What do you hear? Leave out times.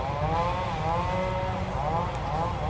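A baby monkey calling over and over, high-pitched whimpering cries that rise and fall and run almost without a break, over a steady low rumble.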